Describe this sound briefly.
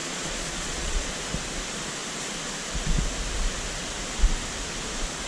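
Steady rush of a mountain torrent and its waterfalls.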